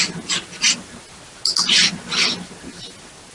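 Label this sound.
clicks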